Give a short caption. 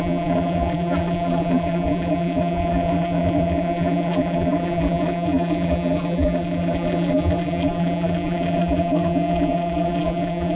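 Airliner's engines heard from inside the passenger cabin during the climb after takeoff: a loud, steady drone with several constant whining tones over a low rumble.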